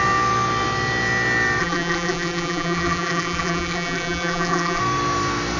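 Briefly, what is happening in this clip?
Suzuki Hayabusa's 1340 cc inline-four engine running steadily at constant revs, the pitch rising only slightly and settling back.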